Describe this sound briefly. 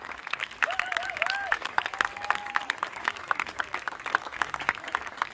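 Audience applauding steadily, many hands clapping at once.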